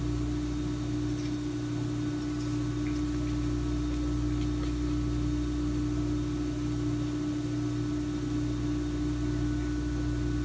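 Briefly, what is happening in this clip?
A steady hum: one constant mid-low tone with a deeper drone beneath it, unchanging throughout.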